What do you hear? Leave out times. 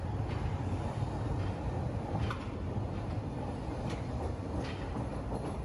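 CTA Blue Line rapid-transit train pulling out of the station: a steady low rumble of wheels and motors, with several sharp clicks.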